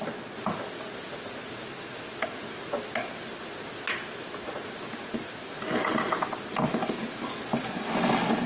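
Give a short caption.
Handling noise: scattered sharp clicks and taps.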